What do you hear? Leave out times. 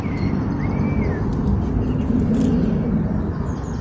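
Outdoor farm ambience.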